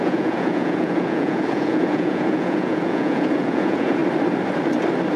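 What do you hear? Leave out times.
Steady cabin noise of a Boeing 767-300 airliner in flight, engines and airflow heard from a rear seat, with a faint whine that drifts slightly in pitch.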